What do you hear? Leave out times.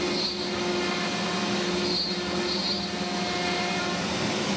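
CNC router spindle running with a compression spiral router bit cutting through 3/4-inch birch plywood: a steady machine hum and whine over cutting noise, the pitched hum breaking off briefly a few times.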